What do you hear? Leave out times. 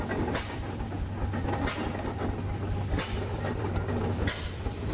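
Frick steam traction engine running and driving along.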